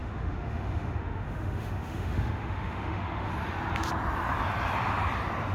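Road traffic noise with a steady low rumble, and one vehicle passing that swells louder about four to five seconds in.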